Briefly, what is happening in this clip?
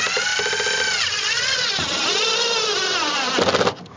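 Cordless drill running in two bursts as it drives screws, its motor whine rising and falling in pitch with the trigger and the load.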